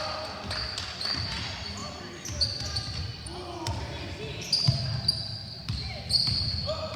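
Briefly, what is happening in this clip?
A basketball bouncing and dribbling on a sports hall's wooden floor, with short squeaks of sneakers and players' indistinct shouts.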